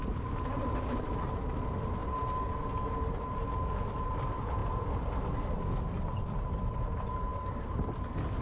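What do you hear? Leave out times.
Open-sided electric cart driving along a road: a steady high motor whine over low, rumbling tyre and wind noise.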